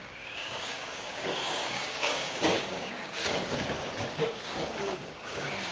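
Radio-controlled stadium trucks racing on a dirt track: motors whining, rising and falling in pitch as they accelerate, over a steady hiss, with several sharp knocks.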